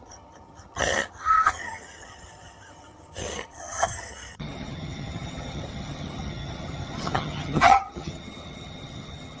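A cat wedged between pipes gives two short cries about a second in, then a hiss. After a cut there is a steady background hiss, and a dog barks once, sharply, about eight seconds in.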